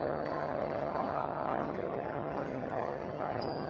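Chatter of many people in a gymnasium, with thuds of footwork on the wooden floor during a foil fencing bout. Near the end there is a thump and a thin high tone comes on.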